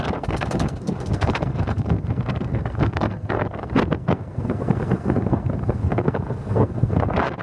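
Wind buffeting the microphone of a camera mounted on a moving Yamaha motorcycle, in irregular gusts over the low steady sound of the bike's engine as it rides slowly at around 30 km/h.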